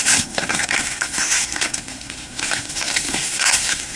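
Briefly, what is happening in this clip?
Trading-card packaging crinkling and rustling as it is handled, in irregular crackles with a few sharper ones spread through.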